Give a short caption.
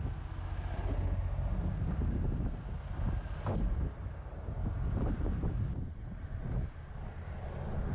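Wind buffeting the camera microphone over a low vehicle rumble, with a few short knocks.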